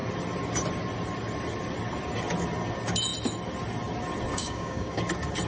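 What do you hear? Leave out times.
Hydraulic metal briquetting press and its power unit running: a steady mechanical drone with a hum of several tones and a few sharp clinks.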